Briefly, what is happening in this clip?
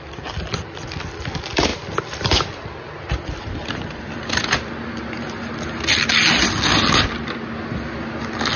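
A cardboard shipping box being wrestled open by hand, with paper and cardboard crinkling and tearing, interrupted by irregular sharp knocks and scrapes.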